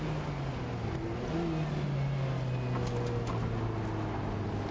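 Lotus Elise Sport 160's 1.8-litre Rover K-series four-cylinder engine heard from inside the cabin, its note falling steadily as the car slows, with a brief rise about one and a half seconds in. Road and wind noise run underneath.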